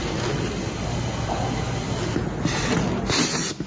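Advanced Poly T-375 table-top poly bagger running a seal-and-drop cycle: a low steady machine hum, then a short loud hiss of air about three seconds in, lasting about half a second.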